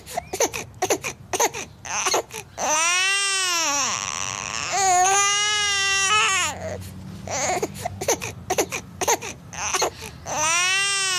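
A baby crying: three long wailing cries, each rising then falling in pitch, with short gasping, choppy sounds between them.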